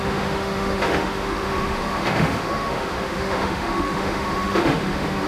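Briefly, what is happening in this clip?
Toyama Chiho Railway 14760-series electric train running, heard from inside the car.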